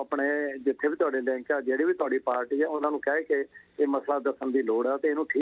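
A man speaking over a telephone line, his voice thin and narrow as phone audio is, talking almost without a break apart from a short pause near the middle.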